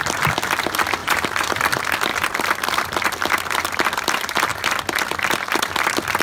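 Crowd applauding: many hands clapping at once, steady and dense.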